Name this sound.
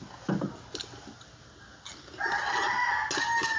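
rooster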